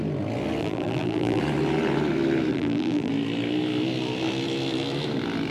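Dirt bike engines racing past, revving up and down with the pitch rising and falling.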